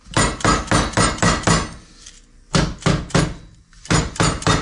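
Mallet tapping a power steering pump to seat it in its reservoir over its O-ring seal. The sharp knocks come in three quick runs of about four to five a second, with two short pauses.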